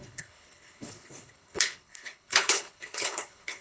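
An empty plastic drink bottle knocked and pushed about on a wooden floor by a toddler: a string of sharp hollow clatters and crinkles, starting about halfway in and bunching together toward the end.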